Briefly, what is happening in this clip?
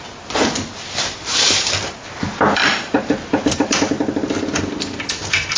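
Irregular clicks, knocks and clatter of plastic and metal parts as an LG 22LD310 LED TV is taken apart: the plastic back cover is handled and screws in the metal chassis are undone with a hand screwdriver.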